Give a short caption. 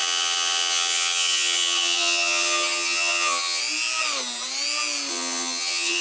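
Rotary tool in a Dremel Workstation drill-press stand running with a steady high whine.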